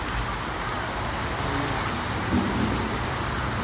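Steady rushing hiss of a flooded river flowing past, with low wind rumble on the microphone.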